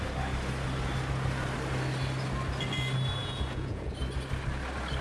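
Street traffic led by a large bus's engine running close by, a steady low hum over road noise, with a few faint high-pitched squeaks about three seconds in.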